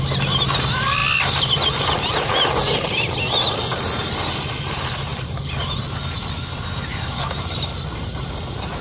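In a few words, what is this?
RC car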